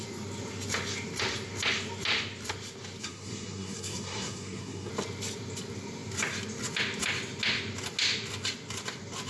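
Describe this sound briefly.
Knife slicing bitter gourd (ampalaya) on a cutting board: sharp taps of the blade striking the board, irregular and in short runs.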